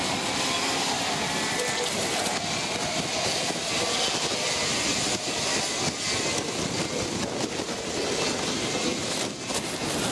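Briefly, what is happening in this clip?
Several racing kart engines running on a circuit.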